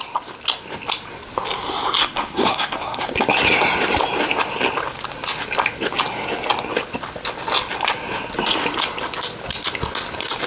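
Close-miked chewing of a lettuce wrap: a rapid run of crisp crunches and wet mouth clicks.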